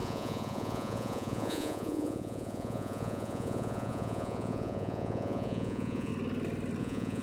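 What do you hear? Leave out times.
A small engine idling steadily.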